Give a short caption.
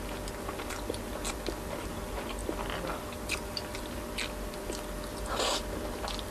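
Close-miked eating sounds: chewing and biting of boiled pork and leafy greens. Many short, irregular wet clicks from the mouth run over a faint steady hum.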